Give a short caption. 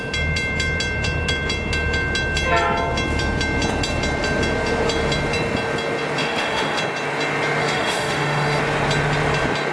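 Western Cullen Hayes mechanical crossing bell ringing with rapid, even strikes while the level crossing signals are active. Underneath, the low sound of an approaching diesel locomotive comes and goes.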